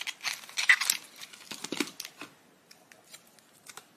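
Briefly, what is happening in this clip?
Cardboard box and wrapper of ZINK photo paper being opened by hand: tearing and crinkling in several bouts.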